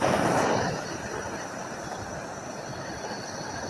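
Handheld gas torch lit just after the start, loudest for the first half-second, then burning with a steady hissing flame played on a sawdust-and-wax fire-log firestarter ball.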